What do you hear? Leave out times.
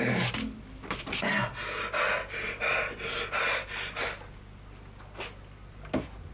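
A man gasping and breathing hard through his mouth from the burn of a ghost pepper he has just eaten. Three loud sharp breaths come first.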